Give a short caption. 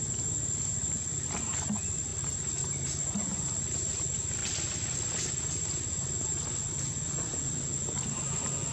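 Outdoor ambience: a steady high-pitched insect drone over a low rumble.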